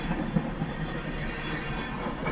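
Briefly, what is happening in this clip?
CSX freight train's covered hoppers and tank cars rolling steadily past, wheels clicking over the rail joints.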